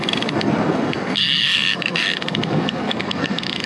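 Fishing reel's drag buzzing in rapid clicks as a hooked fish runs and strips line, merging into a continuous buzz around the middle, over the boat's outboard motor running.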